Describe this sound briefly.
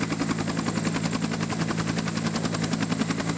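UH-1 Huey helicopter running on the ground with its T53 turboshaft engine at a steady speed. The two-bladed main rotor gives a rapid, even beat, under a steady turbine whine.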